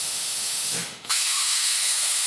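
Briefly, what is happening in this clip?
Plasma cutter torch hissing steadily as it cuts metal, with a low steady hum underneath for much of the time.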